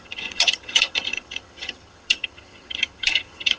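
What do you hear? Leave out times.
A wrench working the side bolts on an Andersen Ultimate fifth-wheel coupler: a series of short, irregular metal clicks and clinks as the bolts are loosened.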